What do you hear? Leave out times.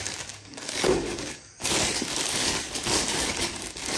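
Packaging crinkling and rustling as a speaker is handled and unwrapped.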